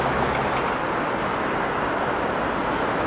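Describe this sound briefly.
Steady airport background noise: an even hiss and rumble with no clear engine note, broken only by a couple of faint ticks.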